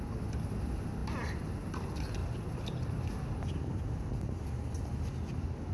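A tennis rally on a hard court: several faint, sharp racket-on-ball hits spaced through the point, under a steady low rumble.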